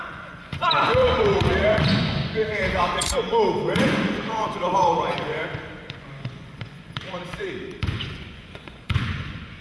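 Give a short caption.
A basketball bouncing and being dribbled on a hardwood gym floor, with irregular sharp thumps, and people talking over it at times.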